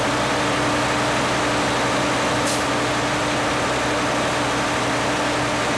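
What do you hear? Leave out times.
Diesel engine of a Class 8 truck idling steadily while its alternator's charging output is tested.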